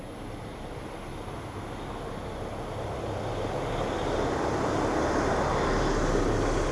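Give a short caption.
A passing vehicle.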